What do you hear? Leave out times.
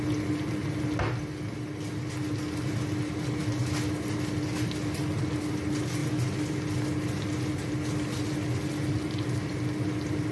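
Chicken pieces frying in hot oil in a pan, sizzling steadily over a constant low hum.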